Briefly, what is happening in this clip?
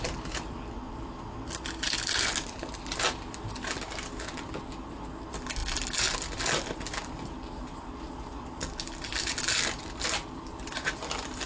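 Foil packs of Panini Contenders football trading cards being torn open and crinkled, one after another.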